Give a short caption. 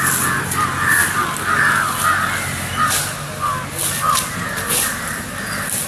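Crows cawing over and over, several birds calling throughout, with a low steady drone that comes and goes underneath and scattered sharp clicks.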